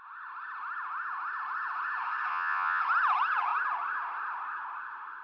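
Emergency siren in a fast up-and-down yelp, swelling to its loudest about three seconds in and then fading away, like a siren passing by.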